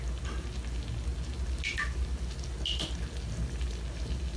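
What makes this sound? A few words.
water drips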